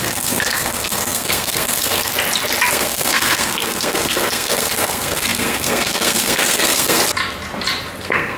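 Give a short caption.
Sweet potato and red bean cakes deep-frying in a wok of hot oil: a steady, dense crackling sizzle.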